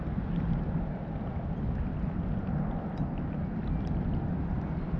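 Steady wind rumble on the microphone, with a few faint ticks.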